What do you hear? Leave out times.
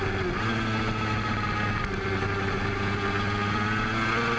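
Honda race motorcycle engine at racing speed, its note climbing hard, dropping suddenly and sweeping down again and again as the rider accelerates, shifts and brakes for corners, with wind rushing over the microphone.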